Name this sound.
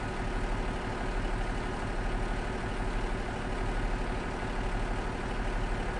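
diesel engine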